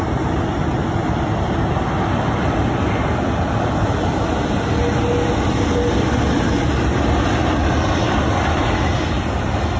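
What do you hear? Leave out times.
Jet airliner engines running on the runways.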